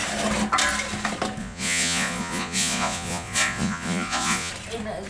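A spoon scraping and clinking against an aluminium pot as cut jackfruit pieces are mixed in it by hand, in quick irregular knocks and scrapes.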